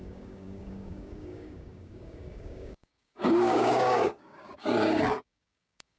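Hippopotamus calls: after a low steady rumble, three loud hoarse calls about two and a half seconds in, each around a second long, the last running on.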